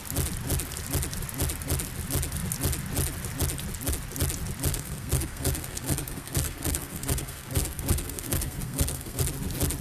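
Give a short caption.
Dense, rapid pattering clicks in a steady rhythmic texture.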